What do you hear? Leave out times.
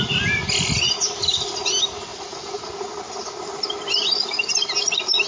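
Wild canary singing: bouts of quick twittering phrases and fast trills of rapidly repeated high notes, with short pauses between the bouts.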